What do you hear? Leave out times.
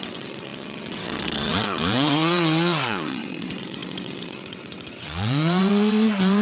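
Stihl MS 362 C two-stroke chainsaw making felling cuts at the base of a spruce. It runs in five bursts at full throttle.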